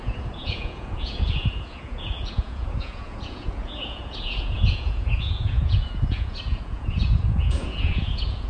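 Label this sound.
bird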